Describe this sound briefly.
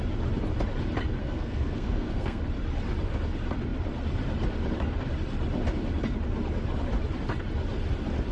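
Class 205 'Thumper' diesel-electric multiple unit running along the line: a steady low drone from its diesel engine and running gear, with occasional clicks from the wheels over rail joints.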